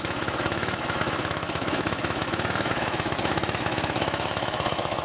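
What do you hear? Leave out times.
Scattered clicks and knocks of controls being handled.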